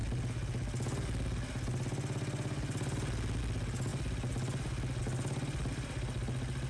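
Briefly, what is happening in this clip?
1952 BSA B31's 350 cc single-cylinder four-stroke engine running at a steady, loud idle, freshly started after five years laid up.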